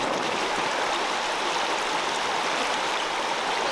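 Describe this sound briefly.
Steady rush of flowing stream water.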